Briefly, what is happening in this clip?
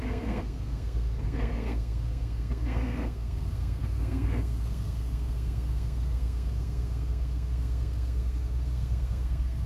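Steady low road and engine rumble inside a moving vehicle's cabin on a wet motorway.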